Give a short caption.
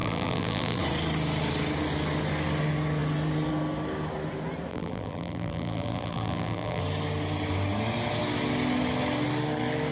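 Several street cars and pickups racing on a dirt oval, their engines running hard together, with several engine notes rising and falling as they pass.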